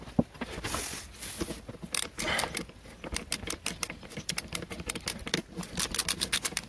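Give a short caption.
Light metal clicks and handling noises at a stopped lathe's drill chuck and tool post.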